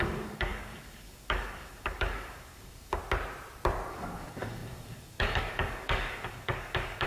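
Chalk tapping and clicking against a blackboard as words are written: a string of sharp, irregular taps that come quicker from about five seconds in.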